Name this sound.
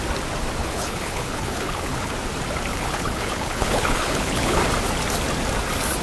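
river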